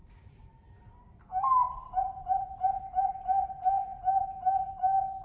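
Male Bangkok-strain zebra dove (perkutut) singing: about a second in it starts with a higher opening note, then a run of even, rhythmic coos, about three a second, that carries on without a break.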